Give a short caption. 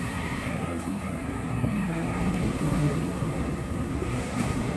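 Small model jet turbine in an RC helicopter running through its automatic cool-down after shutdown, turned by its starter to push air through while the engine is still hot.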